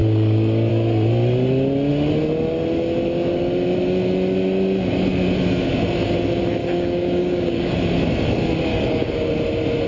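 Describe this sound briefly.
Sport motorcycle heard from the rider's seat. It first cruises steadily under heavy wind noise.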